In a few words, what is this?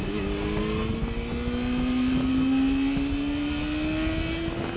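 motorcycle engine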